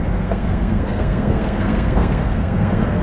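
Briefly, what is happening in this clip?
Safari vehicle driving.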